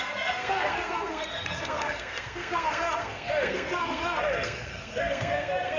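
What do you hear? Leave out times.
Basketball game on a hardwood gym floor: a ball bouncing repeatedly as it is dribbled, with players shouting and calling out over scattered thuds of play.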